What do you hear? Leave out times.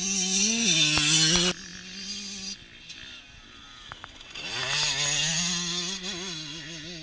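Yamaha YZ125 single-cylinder two-stroke motocross engine running and revving as the bike sets off and rides away, its pitch stepping and wavering.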